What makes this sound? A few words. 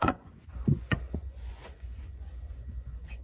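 hammer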